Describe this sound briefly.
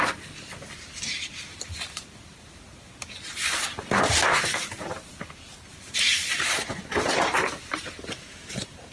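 Large sheets of original comic-book art paper being turned over and slid across a stack, about four rustling bursts with short pauses between them.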